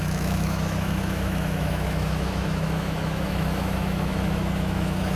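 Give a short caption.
Heavy diesel construction machinery running steadily, a low even engine drone.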